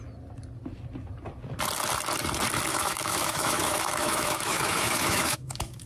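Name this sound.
snack bag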